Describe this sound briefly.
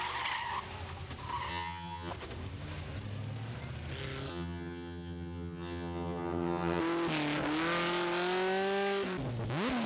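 Rally cars driven flat out, one after another, engines revving up and dropping through gear changes and lift-offs, among them a Porsche 911 GT3's flat-six.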